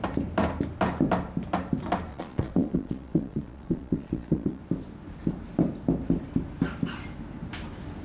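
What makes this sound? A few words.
marker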